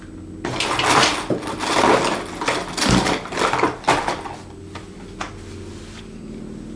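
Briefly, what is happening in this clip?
Art supplies being rummaged through and handled.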